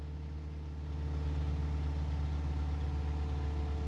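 Mini excavator's diesel engine running steadily, a little louder from about a second in.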